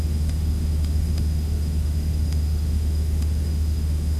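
Cessna 172's piston engine and propeller droning steadily at cruise, heard from inside the cabin as a deep even hum over a hiss.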